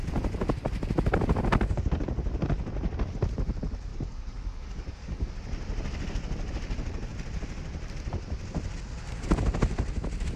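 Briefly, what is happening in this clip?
Inside a moving car: low road and wind rumble with occasional buffeting thumps.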